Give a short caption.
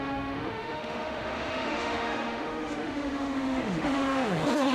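Aston Martin DBR9 GT1 race cars' 6.0-litre V12 engines running hard at racing speed.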